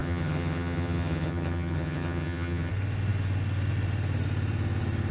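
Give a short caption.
BMW GS motorcycle engine running steadily on the move: a steady low hum under an even rushing noise, with no let-up.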